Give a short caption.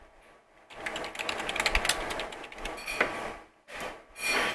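Computer keyboard typing in quick runs of keystrokes with short pauses between them.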